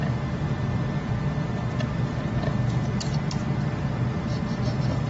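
White gel pen drawing faux stitching along the edge of a cardstock panel: faint pen-on-paper scratching with a few light ticks over a low steady hum.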